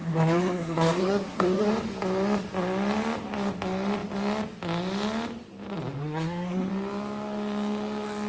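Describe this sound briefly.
Pickup truck doing a burnout: the engine revs up.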